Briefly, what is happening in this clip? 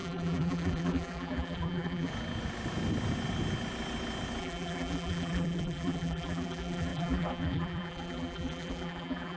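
JCB 3CX 4x4 backhoe loader's diesel engine running steadily while the backhoe arm is operated.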